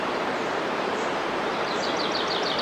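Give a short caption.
Woodland songbirds singing: three rapid high trills, each ending in a short flourish, with thin high chirps between them, over a steady rushing background.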